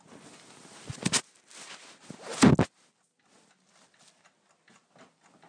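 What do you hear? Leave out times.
Phone camera being handled and set in place: rustling and scraping.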